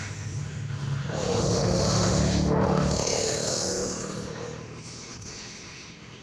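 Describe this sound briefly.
A motor vehicle passing by.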